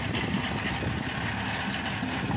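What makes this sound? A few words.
backhoe loader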